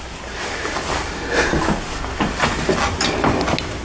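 A cat pawing and nosing at a pile of snow on a wooden floor: faint, irregular light scratches and ticks over a low steady hum.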